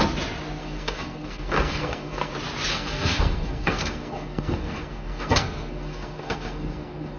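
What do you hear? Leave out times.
MIG welder laying rosette (plug) welds in the sheet-steel floor pan of a 1958 VW Beetle: two runs of steady arc crackle with a hum under them.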